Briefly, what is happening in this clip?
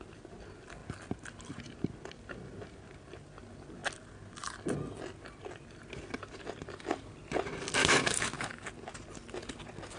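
Close-miked chewing and mouth sounds of a person eating roti with okra (bhindi) sabji by hand: scattered short smacks and crunchy bites.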